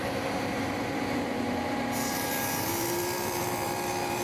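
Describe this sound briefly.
Table saw with a stacked dado blade running and cutting a shallow dado along the edge of a wooden frame rail.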